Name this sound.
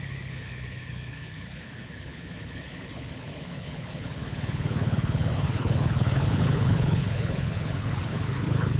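vehicle engine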